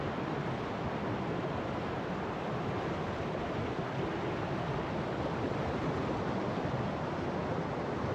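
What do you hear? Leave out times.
Waterfall: a steady, dense rush of falling water.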